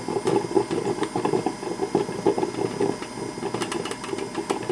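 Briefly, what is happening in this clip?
Black & Decker TCM 411 thermal carafe drip coffee maker brewing.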